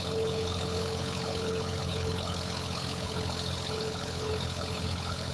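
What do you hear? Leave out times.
Massey Ferguson 240 tractor's three-cylinder diesel engine running at a steady pitch as it pulls a laser land-levelling blade through loose soil.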